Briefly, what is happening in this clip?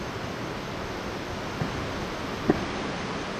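Steady rushing of a waterfall.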